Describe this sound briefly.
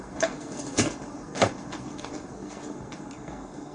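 A cat rummaging with its head inside a cardboard cat-food box, rustling and scraping the cardboard and packaging in irregular small clicks and crinkles.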